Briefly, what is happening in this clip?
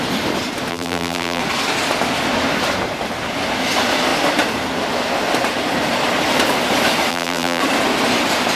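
BNSF double-stack intermodal freight train rolling past: a steady rumble of steel wheels on rail, with repeated clicks as the cars pass over the track.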